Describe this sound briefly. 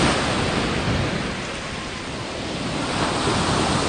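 Sea waves breaking and washing up a shingle beach.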